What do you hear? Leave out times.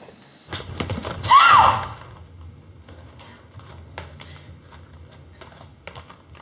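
A few light clicks.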